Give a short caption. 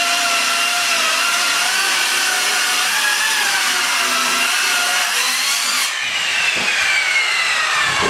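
Corded circular saw cutting through particle-board subfloor between the joists, its motor whine starting abruptly and dipping and recovering in pitch as the blade bogs under load.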